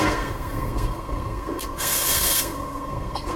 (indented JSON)
{
  "title": "Low Ml, Langwathby, Penrith, UK - Saddleback's Coffee Van Preparing a Coffee",
  "date": "2021-11-09 14:04:00",
  "description": "Making a coffee at Saddleback's Coffee Van. The clanging of metal cups, milk being steamed and the coffee machine.",
  "latitude": "54.70",
  "longitude": "-2.67",
  "altitude": "100",
  "timezone": "Europe/London"
}